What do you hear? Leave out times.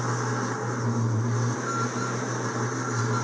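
Diesel engine of a tracked skid steer running steadily under load as it lifts hay bales off a flatbed trailer and drives away with them, a constant low hum.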